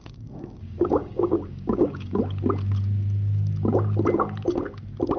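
A drink gurgling through a drinking straw in a glass: runs of short bubbly gurgles, over a low steady hum.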